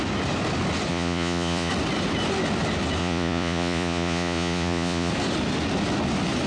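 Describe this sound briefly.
Freight cars of a CSX mixed freight train, covered hoppers and gondolas, rolling past close by: a steady, loud rumble of steel wheels on the rails.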